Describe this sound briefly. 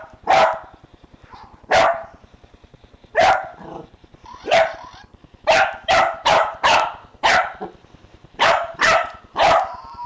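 Small dog barking over and over at a mechanical toy hamster, in quick runs of two to five sharp barks with short pauses between.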